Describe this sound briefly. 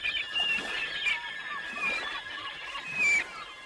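Birds calling over and over in many short calls.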